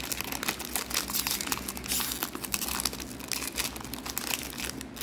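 Foil 2021 Panini Score trading-card pack crinkling as it is handled and torn open by hand: a dense, irregular run of crackles.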